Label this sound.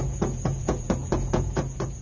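knocking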